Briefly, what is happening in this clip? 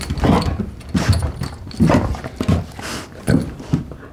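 Soft-coated wheaten terrier at play on a tile floor: snorts, breaths and bites mixed with the clatter of its feet and a jingling collar, in irregular bursts.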